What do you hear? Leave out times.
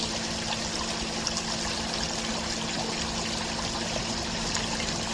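Steady hiss with a low hum under it, unchanging throughout.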